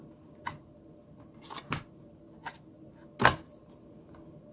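Pages of a thick cardboard baby book being handled and turned: a few short taps and rustles, the loudest about three and a half seconds in.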